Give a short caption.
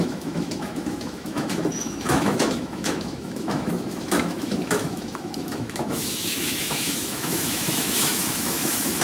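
Milking-parlour noise: a low machinery hum with irregular clanks and knocks from the metal stall equipment and milking units.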